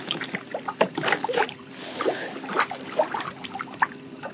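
Water lapping and trickling in small irregular splashes against a plastic kayak hull moving under power, over a faint steady hum from the kayak's electric trolling motor.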